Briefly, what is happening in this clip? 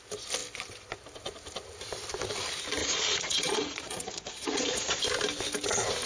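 Scratching, rustling and crackling as a Vietnamese giant centipede scrabbles over loose soil substrate and grapples with a dubia roach it is eating.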